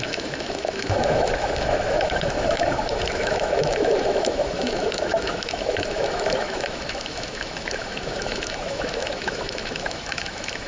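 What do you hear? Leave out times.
Water heard through a camera held underwater: muffled swishing and gurgling with scattered faint clicks.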